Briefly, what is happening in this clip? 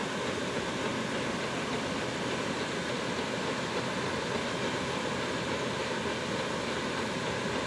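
Air-blast orchard sprayer's 75 cm axial fan running, blowing a steady rushing stream of air and spray mist out through its nozzles.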